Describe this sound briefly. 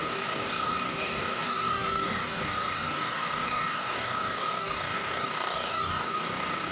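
Handheld percussion massage gun running against a person's back: a steady, even, high motor whine over the fast, continuous hammering of its head.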